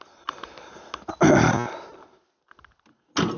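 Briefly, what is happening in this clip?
Metal mini-tractor parts being handled and set down.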